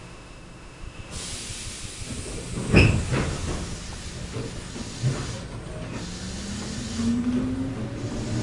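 Tobu 8000-series electric train, heard from inside the car, starting off from a stop: a hiss of air from about a second in, a single loud clunk about three seconds in, then the TM-63 traction motors' hum rising steadily in pitch as the resistance-controlled train accelerates.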